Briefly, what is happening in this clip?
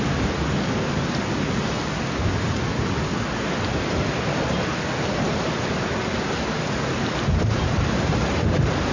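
Steady rain with thunder.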